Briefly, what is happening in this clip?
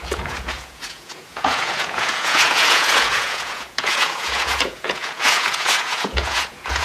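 Baking parchment rustling and crinkling as hands fold and wrap it around a large piece of marinated meat, in irregular spells with a few sharp crackles and dull thumps against a wooden board.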